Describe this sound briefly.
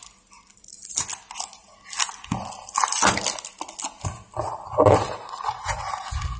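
Hands opening a cardboard box and pulling a small Bluetooth speaker out of its packaging.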